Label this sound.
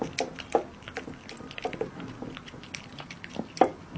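cat eating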